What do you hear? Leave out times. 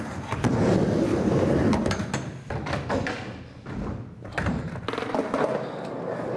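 Skateboard wheels rolling on a wooden mini ramp.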